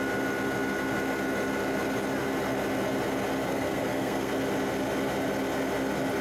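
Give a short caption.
Boeing 757's jet engines heard from inside the passenger cabin during the climb after takeoff: a loud, steady rush with a high, steady whine and a low hum held throughout.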